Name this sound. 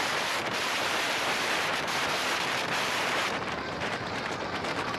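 wind noise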